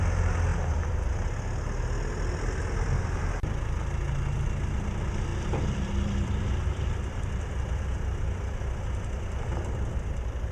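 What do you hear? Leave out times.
Aircraft tow tractor's engine running with a steady low rumble while it pulls the jet across the ramp.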